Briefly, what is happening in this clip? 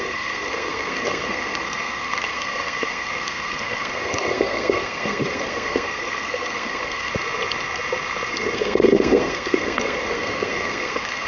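Muffled underwater gurgling and sloshing of water against a submerged camera.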